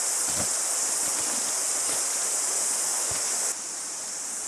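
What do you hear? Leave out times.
Steady, dense high-pitched insect chorus, with a few faint soft taps and rustles from the sleeping pad being handled.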